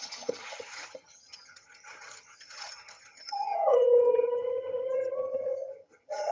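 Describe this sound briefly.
A dog howling.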